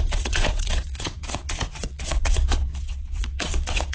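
A deck of tarot cards being shuffled by hand: a quick, uneven run of card clicks and flicks.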